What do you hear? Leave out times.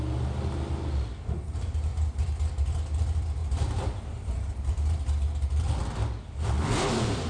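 Race truck's V8 engine with open headers idling steadily.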